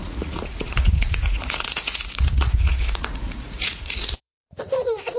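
Cat chewing a dried fish: crisp, crackling crunches with heavy low thumps from the jaw, in bursts. About four seconds in it cuts off to a brief silence, then high, wavering squeals start near the end.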